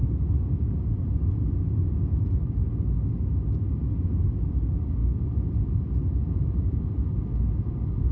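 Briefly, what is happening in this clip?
Steady low rumble of engine and airflow noise inside the cabin of an Airbus A220 descending on approach to land, with a faint steady whine above it.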